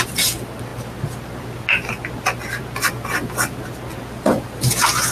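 Sheets of paper being handled, folded and slid across a tabletop: faint rustling with a few sharp taps, clearest about one and a half seconds in and again near the end.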